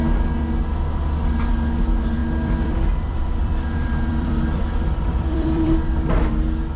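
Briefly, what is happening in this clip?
Caterpillar excavator's diesel engine running steadily, heard from inside the cab, its tone rising and dipping as the hydraulics take load while the boom and thumb work. A few sharp cracks and knocks come through as brush is grabbed.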